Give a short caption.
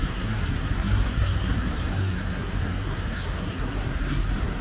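Steady low rumble of street traffic, with a few faint, short bird chirps.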